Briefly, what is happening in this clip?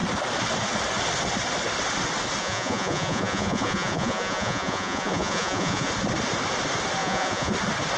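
Churning wake water from a passing loaded lake freighter sloshing and splashing against the canal pier wall, with gusty wind noise on the microphone.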